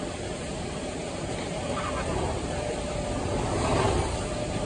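Seoul Subway Line 2 electric train running, heard from inside the car: a steady low rumble from the wheels and running gear with a thin, steady hum above it.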